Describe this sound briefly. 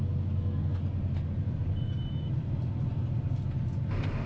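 Case IH tractor engine running steadily under load while pulling a disk harrow.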